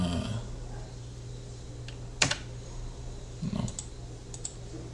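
A few scattered computer keyboard keystrokes, the sharpest about halfway through, over a steady low hum.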